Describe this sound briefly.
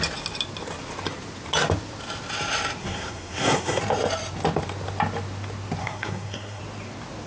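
Small metal clicks and scrapes as crimped spade connectors are worked off the terminals of a sandwich toaster's thermostat and wiring.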